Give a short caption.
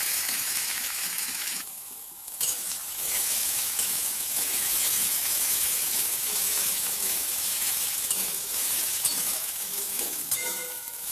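Sliced onions sizzling as they fry in hot mustard oil in a metal kadai, stirred with a metal spatula that scrapes and clicks against the pan now and then; the onions are being fried until lightly browned.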